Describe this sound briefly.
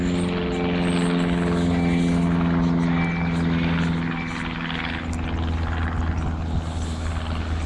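ET22 electric locomotive hauling a container train, approaching slowly: a steady, pitched electric hum over a low rumble.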